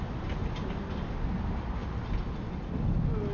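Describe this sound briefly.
Outdoor ambience: wind rumbling on the microphone over a steady hiss.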